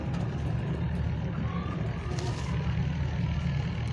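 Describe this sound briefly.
A steady low mechanical rumble like a vehicle engine running.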